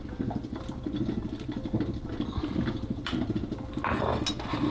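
Metal spoon scraping and smoothing soft pâté in a ceramic dish, with a few sharp clinks of the spoon against the dish in the last two seconds.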